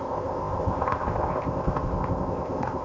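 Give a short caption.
Enclosed site generator running with a steady engine hum, with a few light clicks scattered over it.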